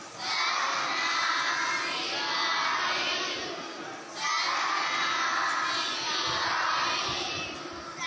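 A large group of children's voices reciting together in unison, in long phrases of about four seconds with a short break between each.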